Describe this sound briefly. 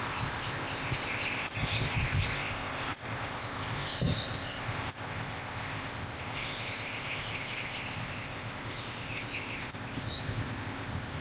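Outdoor ambience of small birds chirping: many short, very high, downward chirps at irregular intervals.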